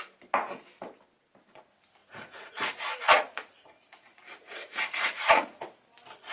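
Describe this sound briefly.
Large kitchen knife slicing raw beef into chunks on a wooden cutting board.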